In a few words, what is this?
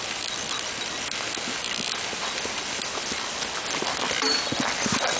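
horse hooves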